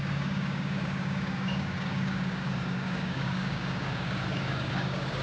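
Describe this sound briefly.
Red International pro stock pulling tractor's turbocharged diesel engine working hard under load as it pulls the sled.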